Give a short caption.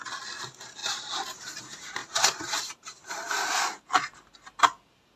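Cardboard model box being handled: card rubbing and scraping against card and hands, broken by a few sharp clicks and taps.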